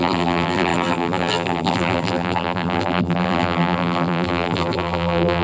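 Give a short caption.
Diesel engine of heavy earthmoving machinery running steadily.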